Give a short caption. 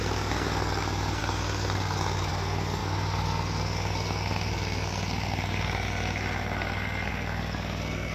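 Heavy diesel machinery running steadily: a crawler bulldozer and a logging truck working together on a muddy logging track.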